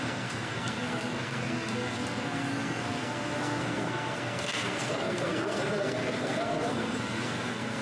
Delancey St, New York, NY, USA - Waiting for the J train
Waiting for the J train at Delancey Street/Essex Street station.
United States